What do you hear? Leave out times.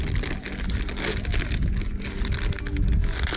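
Rummaging through a bass boat's deck storage compartment: plastic lure packaging crinkles and gear clicks and clatters irregularly. Wind gusts rumble on the microphone, with a faint steady hum underneath.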